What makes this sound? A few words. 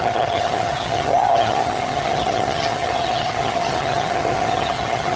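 bird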